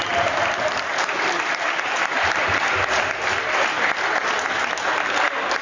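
A small crowd applauding a goal, a dense patter of individual hand claps that goes on steadily.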